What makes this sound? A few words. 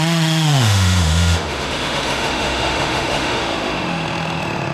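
chainsaw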